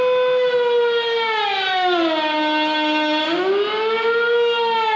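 Wood router motor whining at a high pitch, then bogging down to a lower pitch about one and a half seconds in as the bit cuts into the board's end grain. It climbs back up about two seconds later and starts dropping again near the end as it takes the next pass.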